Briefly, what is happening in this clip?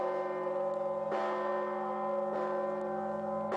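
Orthodox monastery bells ringing with a 7,150 kg great bell among them.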